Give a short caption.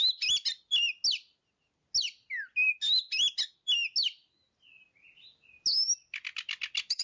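Oriental magpie-robin (kacer) singing: loud, varied phrases of quick high whistles and sweeping chirps, broken by short pauses.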